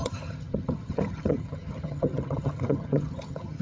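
A small spatula stirring thick, foamy shaving-cream-and-glue puffy paint in a red plastic bowl, giving irregular soft knocks, about two or three a second, as it hits the bowl.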